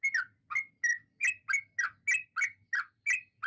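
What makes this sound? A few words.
bulbul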